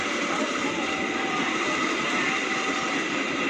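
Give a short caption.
CC 203 diesel-electric locomotive passing close by.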